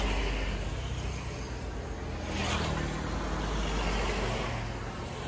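A vehicle engine running at a steady idle, with a noisy rushing swell about two and a half seconds in.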